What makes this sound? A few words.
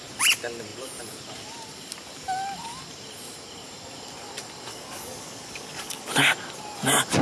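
monkey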